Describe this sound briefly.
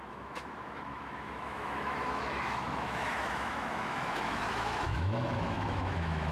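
Jaguar F-Type SVR's supercharged 5.0-litre V8 pulling away and accelerating hard.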